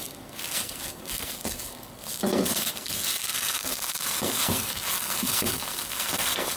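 Plastic cling film crinkling and rustling as hands fold it tightly around a slice of pizza toast. It starts about two seconds in and carries on as an uneven run of crinkles.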